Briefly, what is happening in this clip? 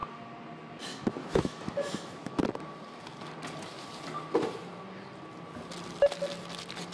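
Supermarket background sound: irregular knocks, clicks and rustles over a faint steady hum, with a few short tones.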